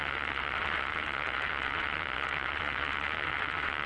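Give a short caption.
Steady noise of a single-engine propeller plane's engine and propeller in flight, heard as a constant hiss over a low hum through the aircraft's audio feed, between radio calls.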